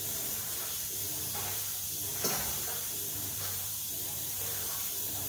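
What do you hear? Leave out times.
Pressure cooker hissing steadily as it cooks peas, over a low hum. Two sharp knocks.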